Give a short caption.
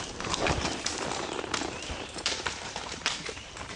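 Hooves of two walking horses, a Quarter Horse and a Tennessee Walking Horse, knocking and clattering irregularly on loose stones of a rocky creek bed.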